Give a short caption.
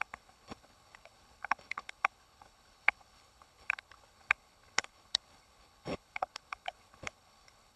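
Scattered raindrops striking the camera and its housing.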